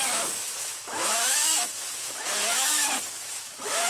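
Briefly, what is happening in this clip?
Electric jet-surfboard drive unit, its brushless motor and jet pump blipped up and down several times.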